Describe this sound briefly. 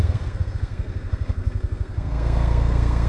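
A few clicks and a key jangle.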